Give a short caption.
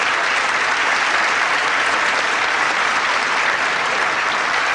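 Audience applauding steadily, a long round of applause welcoming a comedian onto the stage.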